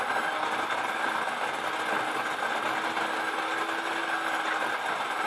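A car being driven along a road, heard from inside the cabin: a steady engine drone mixed with rough road and wind noise. The engine note creeps up and then drops away about five seconds in.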